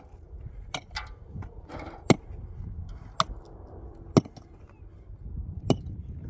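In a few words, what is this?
digging tool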